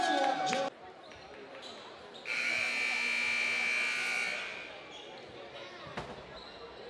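Basketballs bouncing on a hardwood gym floor, cut off suddenly about half a second in. A few seconds later a scoreboard buzzer sounds one steady, high-pitched tone for about two seconds and then fades out.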